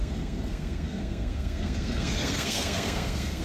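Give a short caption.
Freight train cars rolling past: tank cars and covered hoppers rumbling along with wheels clicking over rail joints.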